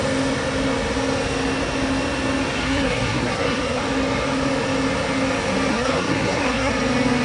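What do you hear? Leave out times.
A train running, a steady rumble with a few held humming tones over it.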